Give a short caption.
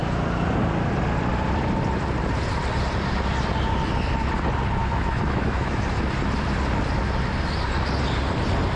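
Go-kart driven hard around an indoor track, heard from the seat: a steady rumble under a motor note that rises and falls with speed.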